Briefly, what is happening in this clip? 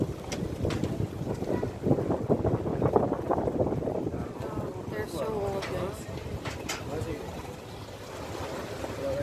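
Low rumble of a car moving slowly, heard from inside with the window open, with wind buffeting the microphone, voices in the background and a few sharp clicks.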